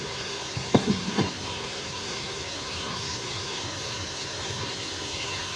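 Beef and spices sizzling steadily as they fry down in a pressure-cooker pot on a gas stove, with two short sharp knocks about a second in.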